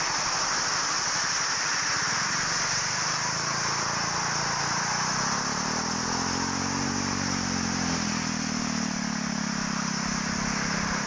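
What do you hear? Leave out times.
Boeing 747 freighter jet engines: a loud, steady jet roar mixed with rushing noise.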